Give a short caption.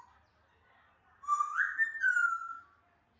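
African grey parrot calling.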